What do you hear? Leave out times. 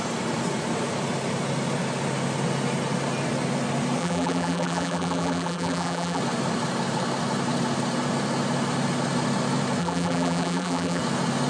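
Fire engines running steadily at the scene, a constant engine hum with an even drone that does not change.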